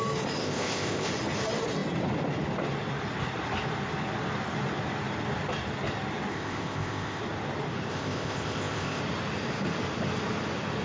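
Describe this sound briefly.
JR Hokkaido KiHa 40 diesel railcar running, heard through an open window: a steady rumble of the diesel engine and wheels on the rails.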